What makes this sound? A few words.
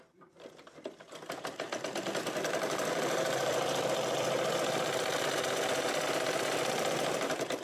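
sewing machine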